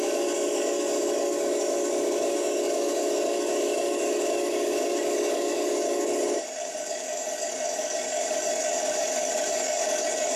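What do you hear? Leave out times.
Simulated tank engine sound from the Torro Leopard 2A6 RC model's onboard sound unit, played through its small speaker: a steady running drone.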